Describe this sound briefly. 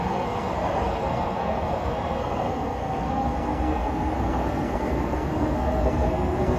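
Electric-hauled freight train running past, its wagons' wheels on the rails making a continuous, steady rumble.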